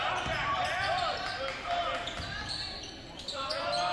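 Basketball game on a hardwood gym court: a ball bouncing with dull thumps and repeated short sneaker squeaks, with voices in the gym behind.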